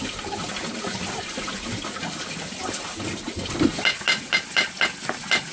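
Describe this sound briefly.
Water running or splashing, with a couple of knocks.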